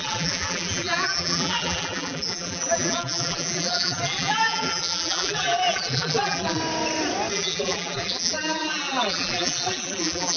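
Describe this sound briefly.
Basketball being dribbled on a hardwood gym floor during live play, with players' and spectators' voices echoing through a large hall.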